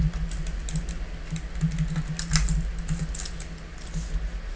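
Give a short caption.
Computer keyboard typing.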